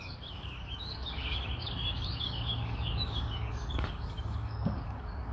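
Songbirds chirping and trilling over and over in the trees, over a low steady rumble, with one sharp click about three and a half seconds in.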